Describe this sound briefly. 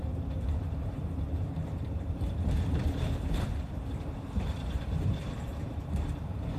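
Kanachu route bus engine and road noise heard from inside the bus as it drives.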